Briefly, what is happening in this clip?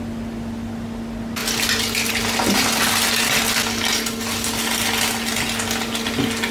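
Kitchen cooking sounds: two long stretches of crackling, clattering noise with sharp clicks, each starting and stopping abruptly, over a steady low hum.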